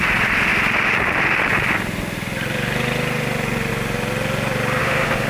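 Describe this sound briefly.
Racing kart engine running at speed, heard onboard with wind rushing past the microphone.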